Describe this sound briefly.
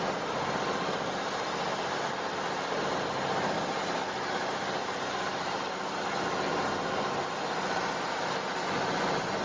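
Canal passenger boat's engine running steadily with the boat under way, a constant engine noise with no break.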